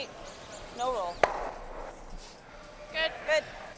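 Curlers on the ice shouting short, high-pitched sweeping calls, about four in all, as the stone slides down the sheet. A single sharp click comes about one and a half seconds in.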